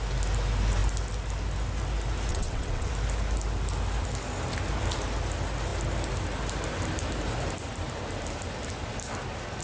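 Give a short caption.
Freight train of empty intermodal well cars rolling past: a steady rumble of steel wheels on rail, with scattered light clicks and rattles.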